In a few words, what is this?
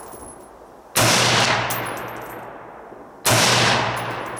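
rifle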